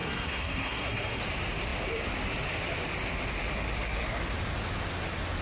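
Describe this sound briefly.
Heavy rain falling steadily on a street as vehicles drive through the wet road.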